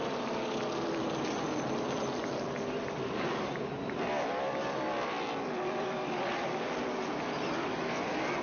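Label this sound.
race car engine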